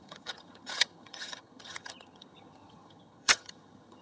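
Plastic clicks and snaps of a spring-loaded toy foam-plane launcher pistol being loaded and fired, with one sharp snap about three and a half seconds in that sends the foam glider off.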